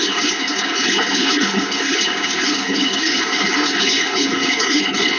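Many large cowbells on a herd of walking cows, clanging together in a dense, continuous jangle of overlapping pitches.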